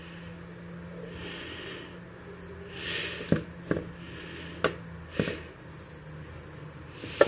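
Plastic Teenage Mutant Ninja Turtles action figures being handled and set down on a tabletop: about five light clicks and knocks in the second half, the loudest near the end. Soft breathing close to the microphone runs underneath.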